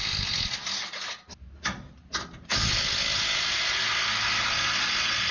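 DeWalt cordless impact wrench hammering on a front-suspension bolt. It runs in bursts: one of about a second, a few short blips, then one long run of about three seconds.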